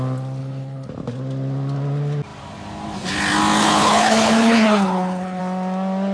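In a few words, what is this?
rally car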